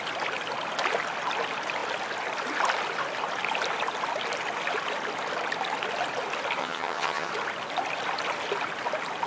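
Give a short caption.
Water of a stream flowing steadily, with a constant run of small gurgles.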